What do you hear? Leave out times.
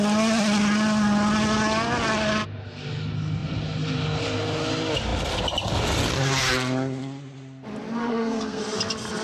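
WRC Rally1 cars (Ford Puma Rally1 and Hyundai i20 N Rally1) driven flat out on a gravel stage, their turbocharged engines revving up and down through gear changes as the tyres spray gravel. Three separate passes.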